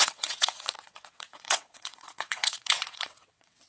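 Thin printed paper wrapper from a Disney Mini Brands capsule crinkling and rustling as hands unwrap a small toy, in quick irregular crackles that stop about three and a half seconds in.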